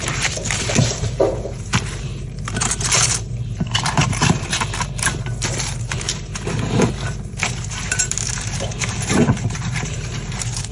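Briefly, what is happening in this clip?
Crinkling and rustling of raw cabbage leaves as a gloved hand presses and rearranges cabbage halves in a glass baking dish, with a few sharper clicks among the rustling.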